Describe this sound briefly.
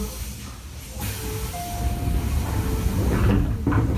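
Tobu 10000 series train's pneumatic passenger doors closing.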